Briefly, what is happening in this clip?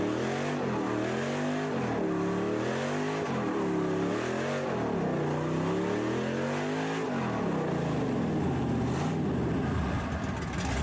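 LS V8 engine of a lifted Chevy Silverado mud truck revving hard in repeated pulses as the truck churns through deep mud.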